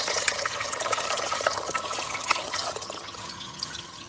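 Water pouring into a steel pot onto hulled wheat groats (dzavar), a steady pour that eases off near the end.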